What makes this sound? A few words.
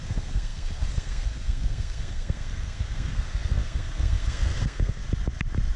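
cockatoo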